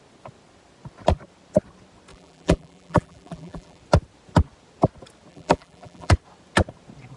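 Splitting maul striking rounds of jarrah on a stump, splitting them into firewood: a run of sharp, hard knocks, about ten over five seconds, starting about a second in.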